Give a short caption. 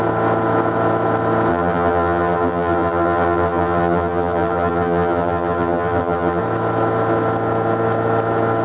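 Sky Arrow light aircraft's engine and propeller running at steady cruise power, a constant drone heard from inside the cockpit.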